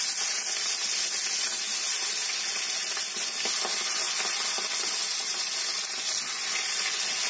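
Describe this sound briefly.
Pabda fish rubbed with turmeric and salt sizzling in hot oil in a wok: a loud, steady sizzle that starts as the first fish goes in and keeps going as more are laid in.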